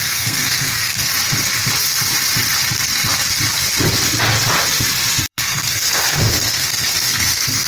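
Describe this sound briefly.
Rava- and cornflour-coated mandeli (golden anchovy) pieces shallow-frying in oil on a flat tawa.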